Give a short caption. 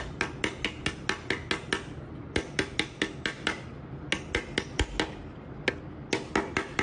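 A small double-faced mallet tapping laser-cut wooden panels to seat their tab-and-slot joints.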